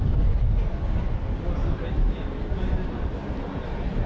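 Wind buffeting the microphone in an irregular low rumble, strongest for about the first second and then easing, over faint voices of people in the street.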